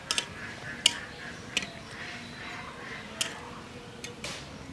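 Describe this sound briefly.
Puri deep-frying in hot oil in an iron karahi: a steady sizzle broken by about half a dozen sharp crackles at irregular moments.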